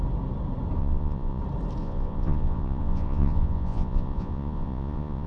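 Road and engine noise inside a moving car's cabin: a steady low rumble.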